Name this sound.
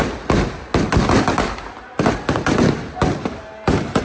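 firecrackers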